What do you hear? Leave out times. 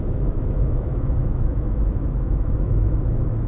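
A car driving.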